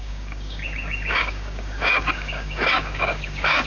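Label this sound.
hand tool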